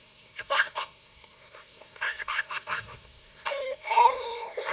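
A small child laughing and squealing in bursts: short ones about a second in and in the middle, and a longer run near the end.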